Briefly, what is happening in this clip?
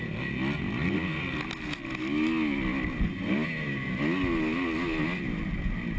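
Kawasaki KX250F motocross bike's single-cylinder four-stroke engine, heard from on board, revving up and down over and over as the rider works the throttle and gears.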